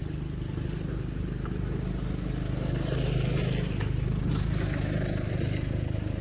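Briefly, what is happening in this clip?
A motor vehicle's engine passing.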